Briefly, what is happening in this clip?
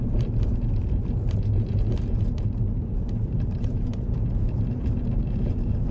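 Inside a Jeep driving on a gravel road: a steady low engine and road rumble, with tyres crackling over loose gravel and interior rattles throughout.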